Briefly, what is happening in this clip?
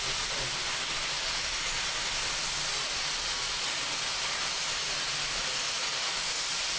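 K class steam locomotive letting off steam in a loud, steady hiss that goes on without a break.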